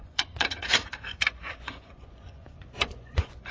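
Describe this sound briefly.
Pry bar clinking and knocking against the clutch adjusting lugs inside the bell housing of a Versatile 895 tractor, a run of irregular sharp metallic clicks as the clutch adjusting ring is levered round to set the pedal free play.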